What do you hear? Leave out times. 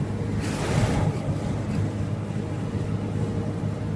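Vehicle engine and road noise heard from inside the cab while driving on a highway.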